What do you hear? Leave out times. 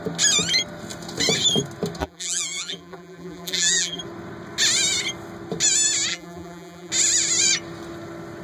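A frog's distress cries as a garter snake holds it in its jaws.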